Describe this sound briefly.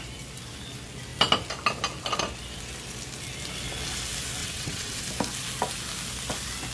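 Onions, yellow tomato and spices sizzling in hot oil in a skillet.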